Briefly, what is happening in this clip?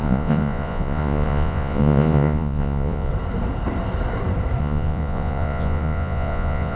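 JR Tokaido Line train heard from inside the passenger car while running at speed.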